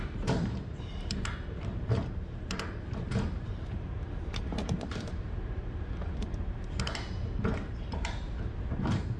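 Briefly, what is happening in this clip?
Ratchet-type chain load binder being cranked to tighten a flatbed's tie-down chain: the pawl clicks in quick runs.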